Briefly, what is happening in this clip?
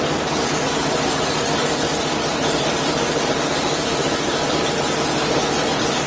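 Race engine of an IMCA dirt modified running on its first fire after a build, holding a steady fast idle.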